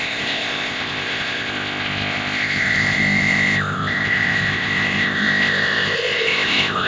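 Mahindra Arjun Novo 605 DI-i tractor's diesel engine running steadily as it pulls a soil-loaded trolley, getting louder about two and a half seconds in.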